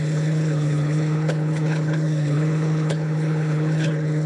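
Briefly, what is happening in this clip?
Kubota BX sub-compact tractor's three-cylinder diesel engine running at a steady, unchanging pitch while the loader's stump bucket digs out and lifts a stump, with a few faint knocks from the bucket and roots.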